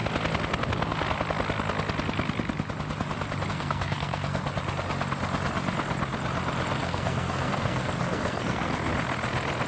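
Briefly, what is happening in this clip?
Bell 205 A1++ "Huey" helicopter running on the ground, its two-bladed main rotor turning: a steady, rapid blade beat over the turbine engine's noise.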